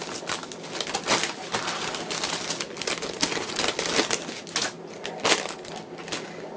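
Clear plastic bag crinkling as hands handle it and the packets of diamond-painting drills inside, a quick run of crackles that thins out near the end.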